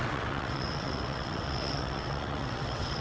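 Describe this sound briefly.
Commuter train pulling away, its low rumble and wheel noise slowly fading.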